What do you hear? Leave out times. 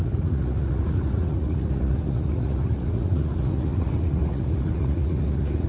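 Boeing B-17G Flying Fortress's Wright R-1820 Cyclone radial engines idling with a steady, deep rumble.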